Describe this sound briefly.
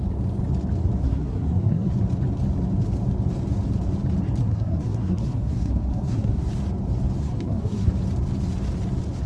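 Steady road and engine noise inside a moving car's cabin, with scattered taps of rain on the windshield.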